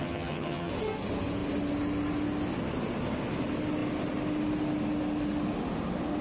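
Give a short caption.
Vehicle engines on a rain-wet road under falling rain: a coach bus pulling away, with an even hiss throughout.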